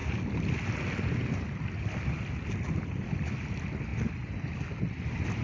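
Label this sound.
lake waves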